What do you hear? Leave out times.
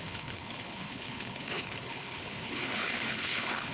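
Vegetables sizzling on a hot grill grate.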